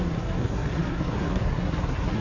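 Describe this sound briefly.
Steady vehicle and road-traffic noise heard from a moving vehicle, mostly a low rumble.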